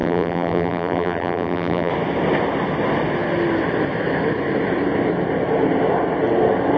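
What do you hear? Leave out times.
Steady roar of a field of stock cars racing around the speedway, many engines blending into one continuous drone.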